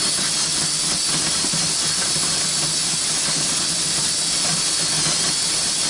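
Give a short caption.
Cordless drill driving a small auger that pulls shelled corn out of a grain rescue tube: a steady, loud hissing whir with a thin high motor whine that wavers slightly.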